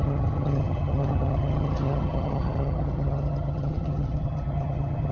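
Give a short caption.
MAN NL263 Lion's City city bus running along, heard from inside the passenger cabin: its MAN D2866 inline-six diesel and Voith automatic drivetrain give a steady low drone that swells a little now and then, with faint rising whines.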